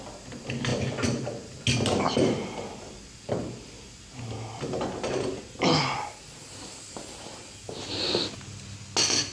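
Knocks, clatter and handling noise as tools and parts are shifted about on a concrete garage floor, with a few sharper knocks near the end as the coilover is picked up.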